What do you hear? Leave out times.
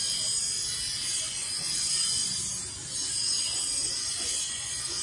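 Bench grinder's abrasive wheel grinding a steel knife blade.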